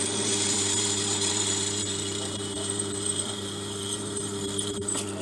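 Bench drill press running with a steady motor hum while its drill bit cuts into an aluminium plate. The high cutting sound grows louder, then stops abruptly about five seconds in, leaving the motor running on its own.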